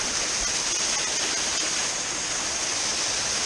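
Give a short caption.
A small waterfall pouring steadily over rocks into a stream pool.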